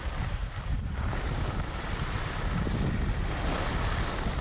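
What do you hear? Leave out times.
Wind rushing hard over the microphone.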